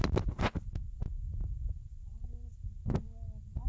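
Close handling noise: a hand and the camera rubbing and bumping against the recording microphone, giving a dense low rumble broken by sharp knocks, the strongest right at the start and about three seconds in.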